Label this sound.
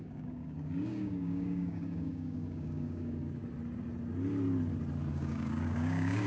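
monster truck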